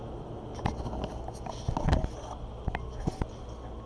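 Several sharp knocks and clicks, irregularly spaced, with a cluster of them about two seconds in.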